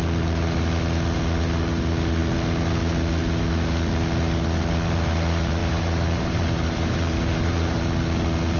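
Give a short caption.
Cessna 172's piston engine and propeller running steadily at climb power just after takeoff, an even drone with a constant rush of air noise over it.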